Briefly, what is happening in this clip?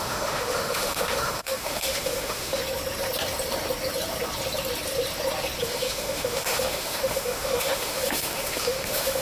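Chopsticks clicking and scraping against ceramic bowls during a meal, a few sharp ticks at a time over a faint steady background.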